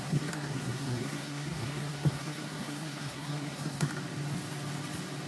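Steady low machine hum like a kitchen fan, with a few soft taps and plastic-glove rustles as gimbap fillings are laid by hand onto rice and seaweed.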